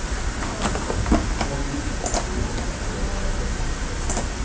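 Several faint computer mouse clicks, spaced irregularly, against quiet room tone.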